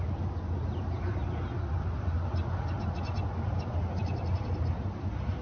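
Small songbirds calling: two quick runs of short, high ticking notes about halfway through, over a steady low background rumble.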